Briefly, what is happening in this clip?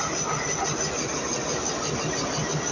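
Steady machinery noise of an automatic hydraulic concrete hollow block machine at work, powered by a diesel generator running alongside it: an even, pulsing low hum under a constant hiss.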